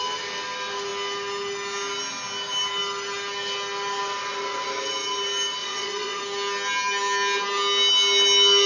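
Experimental electroacoustic sound performance: a sustained drone of layered steady tones with a rough, rasping texture, growing louder near the end.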